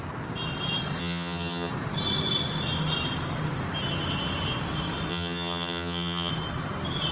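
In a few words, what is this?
traffic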